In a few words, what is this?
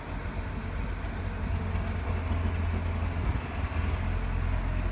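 tractor engine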